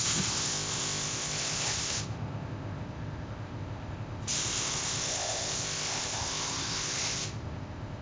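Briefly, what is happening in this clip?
Gravity-feed paint spray gun on a compressed-air hose spraying paint in trigger-pulled passes of hissing air.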